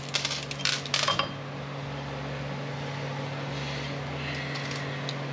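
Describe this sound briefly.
Steel gears and synchronizer parts of a T5 manual transmission clinking and clattering as they are handled on the mainshaft: a few light clicks early.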